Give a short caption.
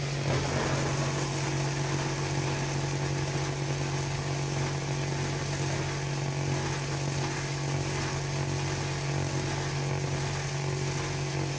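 IPR-500 industrial shredder running under load, shredding woven polypropylene big bags into strips: a loud, steady machine hum under a continuous rough noise of material being cut.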